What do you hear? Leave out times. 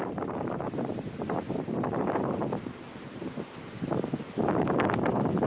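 Wind buffeting the microphone outdoors, in uneven gusts.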